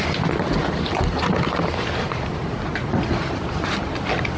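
Goats rubbing and nibbling at close quarters: irregular rustling and soft knocks, with a short busier patch about one and a half seconds in and another near three seconds.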